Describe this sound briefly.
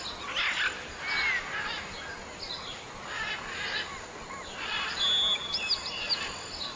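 Many wild birds calling.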